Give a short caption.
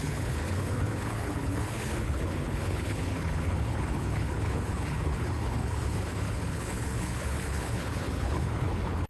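Monster truck engines running and revving, a loud deep rumble that fills the arena.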